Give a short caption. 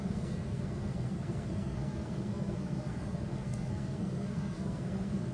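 Steady low rumble heard from inside the carriage of a Sydney Trains electric suburban train as it runs.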